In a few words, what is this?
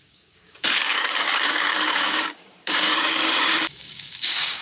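blender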